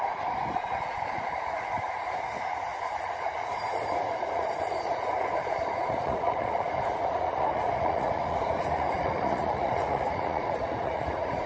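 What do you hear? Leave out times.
Double-stacked container freight train's wagons rolling past close by: a steady rolling rumble with a constant ringing tone from the wheels.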